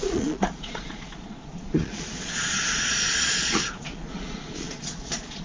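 A person exhaling in a long, faint hiss of about a second and a half, with a few soft taps and rustles from hand and arm movements.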